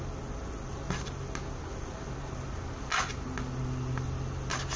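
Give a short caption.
Sharp clicks and snaps of packaging being worked at to cut a toy free.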